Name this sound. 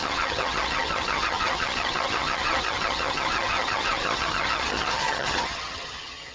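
truck engine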